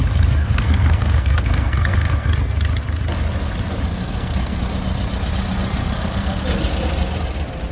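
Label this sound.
dune buggy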